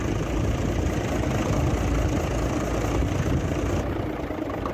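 Nissan FE6 six-cylinder diesel truck engine idling steadily on fresh oil, still with heavy crankcase blow-by pressure, which the mechanic suspects comes from the number one cylinder.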